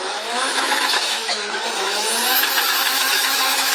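Drag-racing car's engine accelerating hard down the strip, its pitch rising over the first couple of seconds and then holding steady, with tyre noise.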